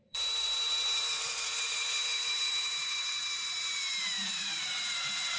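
Power drill-driver whining as it drives a wood screw through a plastic mount base into a wooden board. It starts suddenly just after the start, and its pitch falls about four seconds in as the screw draws tight.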